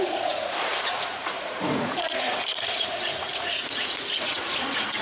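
Insects trilling steadily in a garden, a continuous high-pitched buzz, with scattered light clicks and snips of small knives cutting leafy greens against steel plates, busiest about two and a half seconds in.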